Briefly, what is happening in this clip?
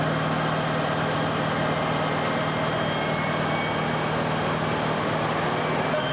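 Fire engines running steadily at the scene, their engines driving the pumps: a loud, even drone with a constant low hum.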